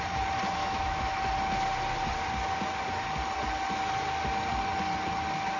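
Homemade power hacksaw cutting a metal bar: its electric motor runs with a steady high whine while the crank-driven blade saws back and forth through the steel.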